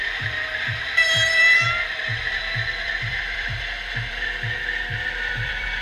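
Sound decoder of a Piko H0 model of the class 130 "Ludmila" diesel locomotive, with a short horn blast about a second in that is the loudest sound. Under it runs a steady mechanical clicking about twice a second, and a low steady tone comes in past the middle.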